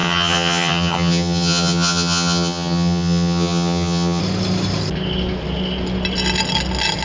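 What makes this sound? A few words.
coffee grinder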